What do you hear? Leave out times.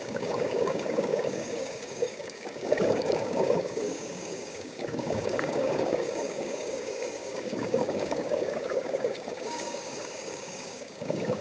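Scuba diver's regulator breathing underwater, heard through a camera's underwater housing.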